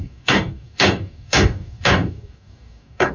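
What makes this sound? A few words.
hammer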